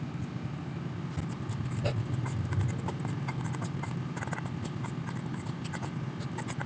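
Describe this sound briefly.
Utensils clicking and scraping against a dish, thickest in two stretches, over a steady low hum.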